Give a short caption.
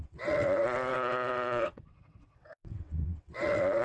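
A sheep bleating.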